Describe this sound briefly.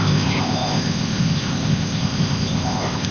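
Outdoor ambience.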